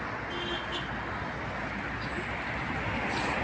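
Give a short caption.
Steady street traffic noise from passing cars.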